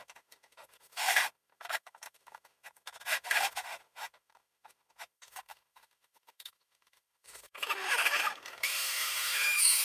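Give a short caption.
Scattered light knocks and clicks of wooden parts being handled.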